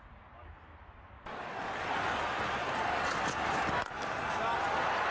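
Cricket broadcast sound cutting in suddenly: crowd noise, with two sharp cracks about halfway through of a bat striking the ball for a four. The crowd noise swells toward the end as the commentator calls it well struck.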